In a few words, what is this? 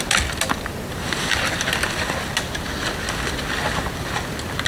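hand saw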